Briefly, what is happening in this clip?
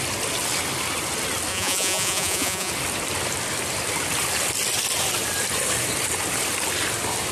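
Steady wash of seawater along a rocky shore.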